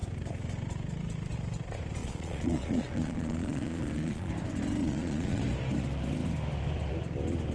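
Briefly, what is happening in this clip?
Dirt bike engines at low speed, close to the microphone. The revs rise and fall over and over as the throttle is worked on and off over rough trail ground.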